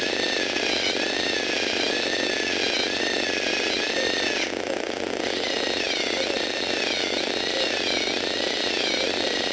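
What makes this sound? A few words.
toy motor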